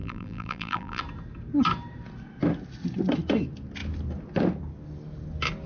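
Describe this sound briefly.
Metal clicks and clinks of tools and parts being handled at a scooter's belt drive, with three louder knocks.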